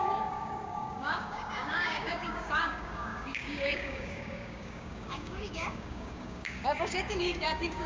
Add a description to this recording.
local kids join me as I record the echoes of the concrete space under the Krieau U-Bahn station